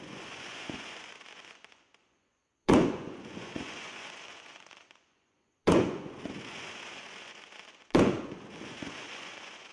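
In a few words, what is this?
fireworks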